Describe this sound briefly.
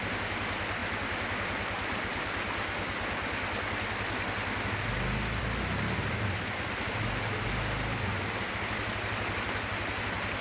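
Shallow creek water rushing over rocks, with a Suzuki ATV's engine running underneath as it picks its way up the rocky streambed.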